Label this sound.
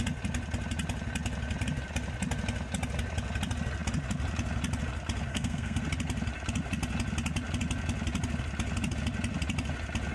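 motorcycle engine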